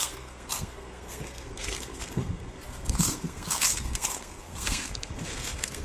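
Potato chips crunching as several people chew them quickly, in irregular crisp crackles that bunch together about three to four seconds in.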